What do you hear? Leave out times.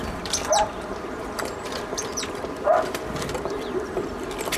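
Small birds at a wooden bird feeder.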